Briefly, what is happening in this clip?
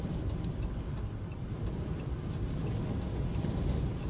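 Steady low rumble of highway driving in strong wind, with wind and road noise as heard from a following vehicle, and a regular light ticking throughout.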